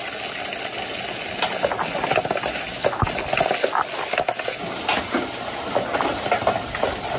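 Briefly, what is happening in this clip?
Water rushing down the rain-gutter channels of a water marble run.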